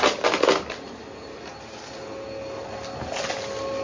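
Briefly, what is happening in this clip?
Vacuum cleaner running with a steady motor whine and a rustling floor noise that rises and falls, broken by a few sharp knocks.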